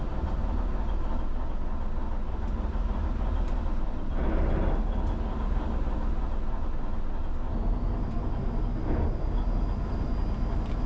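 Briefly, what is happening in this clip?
Fishing boat's engine running steadily, heard from inside the wheelhouse as a low rumble.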